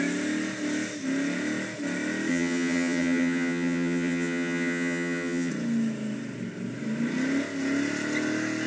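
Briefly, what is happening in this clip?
Holden VN Commodore's 5-litre V8 revving hard through a burnout, the rear tyres squealing as they spin.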